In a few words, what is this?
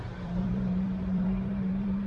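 vehicle engine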